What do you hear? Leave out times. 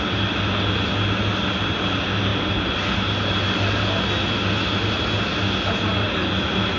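A steady mechanical drone with a constant high-pitched whine over a low hum.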